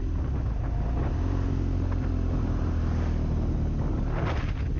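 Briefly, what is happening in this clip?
BMW R nine T's boxer twin running through an Akrapovic full exhaust while cruising. The engine pitch slowly climbs and drops back several times.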